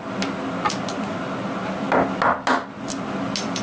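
Mallet striking a chisel to chop out the waste wood of a rabbet joint: a series of sharp knocks, the loudest three close together a little past halfway, with lighter taps around them.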